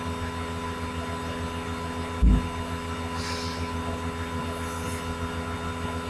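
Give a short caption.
Steady low electrical hum.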